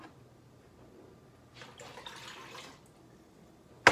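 Mango juice poured from a glass measuring cup into a pot, a splashy pour lasting about a second. Near the end, a sharp knock as the glass cup is set down on the counter.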